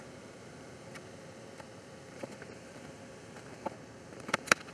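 Light clicks and taps of a circuit board and a small plastic socket being handled and set in place on a bench. Two sharper clicks close together near the end are the loudest.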